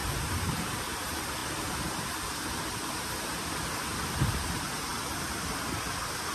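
Steady rushing noise of falling water from a mini golf course waterfall, with one soft thump about four seconds in.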